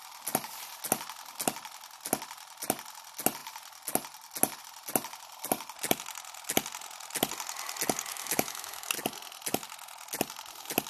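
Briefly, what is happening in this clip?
Microcosm M17 1.6cc model hit-and-miss engine running.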